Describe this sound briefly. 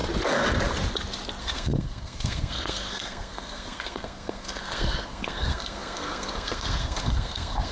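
Footsteps crunching in snow at a walking pace, with rustling from a handheld phone.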